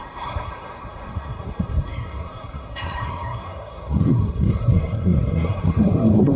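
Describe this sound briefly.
Church bells ringing, several bells struck over and over in an overlapping peal.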